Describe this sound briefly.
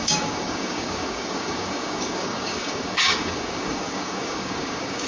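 A metal spatula clinking and scraping against a pressure cooker and a kadai while cooked dal is scraped out of the cooker into the pan and stirred.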